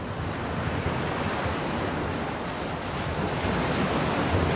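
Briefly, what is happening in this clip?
Ocean surf: waves washing in.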